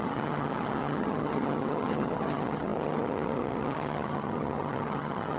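Motorcycle engine running at road speed with wind rushing over the microphone; the engine note shifts slightly in pitch midway.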